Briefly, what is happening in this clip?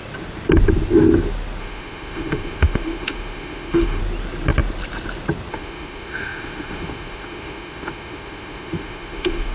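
Striped bass being reeled in and landed from a plastic kayak: a spinning reel turns, with sharp knocks against the hull.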